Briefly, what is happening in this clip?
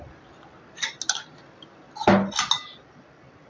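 Kitchen clatter as a mixer-grinder jar is lifted off its base and emptied into a bowl, with a spoon clinking against jar and bowl.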